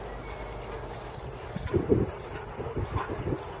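Wind on the microphone: a steady low rumble that breaks into irregular low buffeting thumps about halfway through.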